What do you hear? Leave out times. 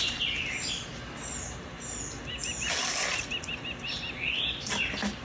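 Songbirds chirping and calling.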